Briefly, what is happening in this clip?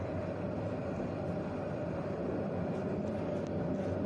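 Tram running on its rails, heard from inside the car.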